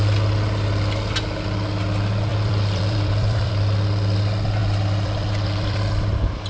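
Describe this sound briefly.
International Harvester 2+2 tractor's diesel engine running steadily under load as it pulls a tillage implement through the soil.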